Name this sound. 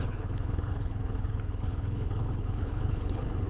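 motorcycle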